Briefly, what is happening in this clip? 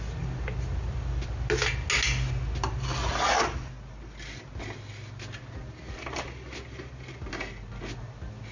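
Rough scraping and rubbing against a wooden door jamb.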